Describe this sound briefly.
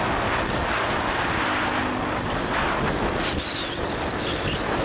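Dirt bike engine running at speed.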